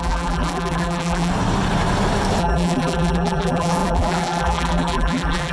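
Steady low rumble of a running engine, swelling slightly in the middle, with faint light ticks of a utility knife blade scraping the matrix off a fiber optic ribbon.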